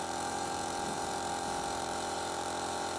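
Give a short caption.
24-litre air compressor with a 2 HP copper-wound motor running on test, its pump giving a steady mechanical clatter with a constant hum.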